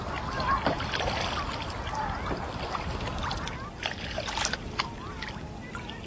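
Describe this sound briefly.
Water lapping and splashing against a kayak hull as it moves across choppy water, over a steady low wind rumble on the microphone.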